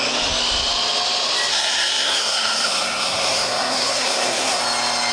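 Electric compound miter saw running, its spinning blade cutting through a wooden board. Near the end the trigger is released and the blade starts to wind down with a falling whine.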